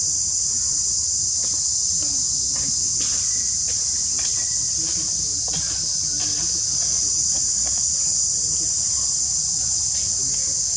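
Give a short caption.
Steady, high-pitched chorus of insects shrilling without a break, with a few faint ticks beneath it.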